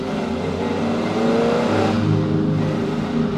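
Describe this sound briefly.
Peugeot 205 XS's carburetted four-cylinder engine pulling under acceleration, its revs climbing several times between stretches of steady running.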